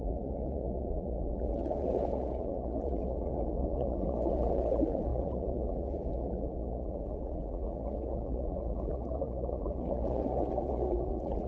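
Whale vocalizations recorded underwater: low calls over a steady rush of sea noise, with brief higher sounds about one and a half, four and a half and ten and a half seconds in.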